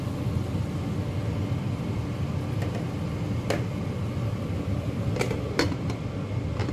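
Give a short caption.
Water boiling steadily in a wok under a plate of chicken being steamed: an even rumbling hiss, with a few light clicks.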